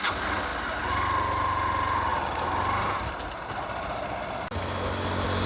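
Motorcycle engine starting suddenly and then running steadily, growing louder near the end.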